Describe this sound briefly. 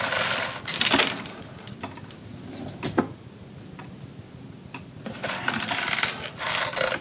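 Long metal chain being pulled through and dragged around a statue, clinking and rattling right next to the microphone: two longer stretches of rattling with a few sharp single clinks between them.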